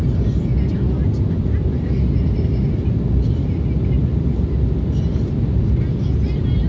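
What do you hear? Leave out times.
Steady low rumble of engine and airflow noise inside the passenger cabin of an Embraer 190 jet airliner in flight.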